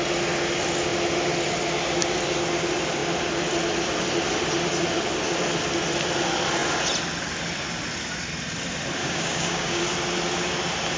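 Steady mechanical hum with a low drone, easing off briefly a little past the middle, and faint ticking about twice a second.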